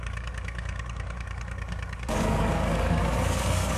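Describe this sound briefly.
Tractor engine running while driving a towed flail mulcher that chops down tobacco plants.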